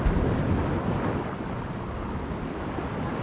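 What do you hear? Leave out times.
Sea surf washing in and wind buffeting the microphone: a steady rushing noise that swells slightly now and then.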